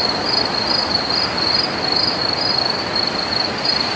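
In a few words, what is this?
chirping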